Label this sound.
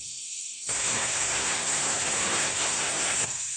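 plasma cutter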